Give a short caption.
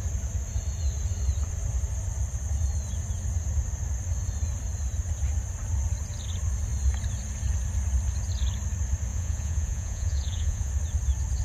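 Marsh ambience: a steady high-pitched insect drone with many short bird chirps scattered through it, over a low rumble.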